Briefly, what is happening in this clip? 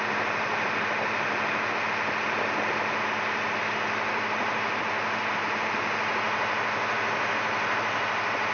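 Small ferry's engine running steadily, heard on board as a low, even hum under a steady rushing noise.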